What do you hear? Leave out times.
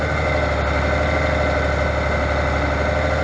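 Fiatagri 100.90 tractor's diesel engine running steadily, close to the microphone, its pitch wavering slightly as it works with the front loader.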